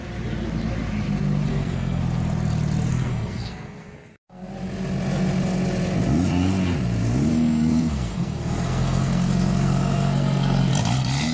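Engine of a VW Beetle-based Bugster off-road buggy revving as it pulls away on dirt. The revs rise and fall several times. The sound cuts out suddenly for a moment about four seconds in.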